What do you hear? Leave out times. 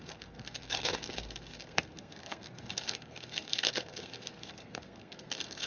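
Foil wrappers of trading-card packs crinkling in repeated bursts as they are torn open and handled.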